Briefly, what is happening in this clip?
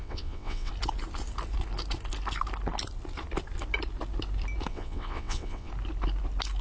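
Close-miked chewing and biting of steamed dumplings: wet mouth sounds with many small sharp clicks and smacks, over a steady low hum.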